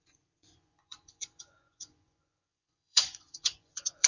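Small metallic clicks and ticks from hand work on an 8 hp Tecumseh engine's governor linkage: a sparse scatter of faint clicks, then a quick run of sharper clicks from about three seconds in.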